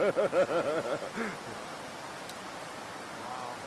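A man laughing, a quick run of 'ha's lasting about a second, followed by one short further laugh, over the steady rush of a creek running over rocks.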